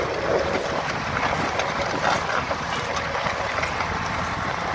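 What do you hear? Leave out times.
Tractor engine running steadily under load as it pulls a two-furrow mounted plough through stubble, with wind on the microphone.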